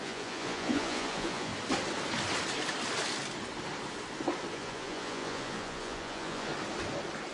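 Sea surf washing over rocks and pier supports, a steady hiss that swells about two and a half seconds in, with a few faint clicks.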